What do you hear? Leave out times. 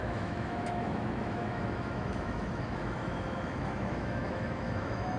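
Steady city traffic noise from an intersection: engines and tyres of cars, motorcycles and a heavy truck passing.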